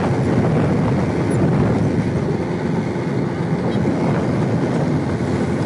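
A motorcycle riding along a road: its engine runs steadily under an even rush of wind over the microphone.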